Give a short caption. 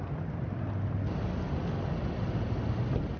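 A car's steady low rumble, with a few short sharp clicks over it.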